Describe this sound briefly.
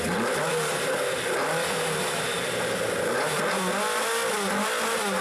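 Lada 2101 rally car's four-cylinder engine revving hard under acceleration.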